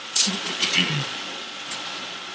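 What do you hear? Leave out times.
Pages of a Bible being turned: a few soft paper rustles.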